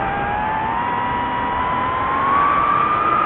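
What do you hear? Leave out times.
DJI FPV drone's motors whining.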